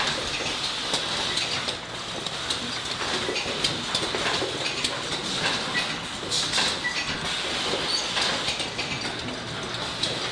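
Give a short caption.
Oil filter assembly line running: a steady machine din from conveyors and presses, with frequent metallic clicks and clanks.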